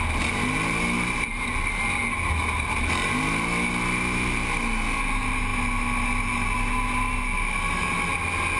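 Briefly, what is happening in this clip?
Rotax engine of a Yamaha Rhino race UTV heard from inside the cockpit, its pitch climbing and dropping several times as the driver accelerates and lifts, over a steady high whine and constant rushing noise.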